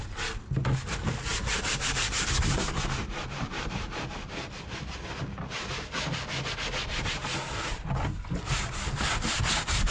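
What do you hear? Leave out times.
Wood being worked with a hand tool: rapid, rhythmic scraping strokes, like sawing or rasping, that pause briefly a few times.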